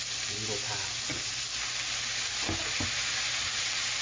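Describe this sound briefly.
Bean sprouts sizzling steadily in a hot wok as they are stir-fried.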